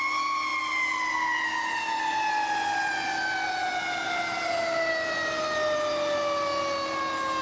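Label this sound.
siren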